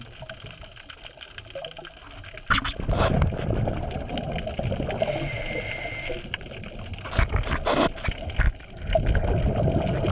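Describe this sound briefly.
Scuba breathing heard underwater.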